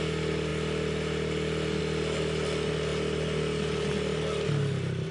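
An engine running at a steady, low speed, its pitch dipping slightly about four and a half seconds in.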